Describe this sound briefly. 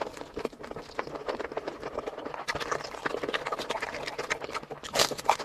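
Close-miked eating sounds: wet chewing and lip smacking, with many irregular sharp clicks and smacks.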